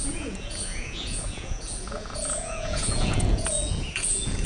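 Small birds chirping steadily in the background, short high chirps repeating about twice a second along with lower warbling calls.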